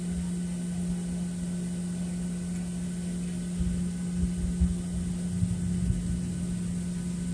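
Steady low hum inside a taxiing Boeing 737 airliner cabin, with a few soft low thumps about halfway through.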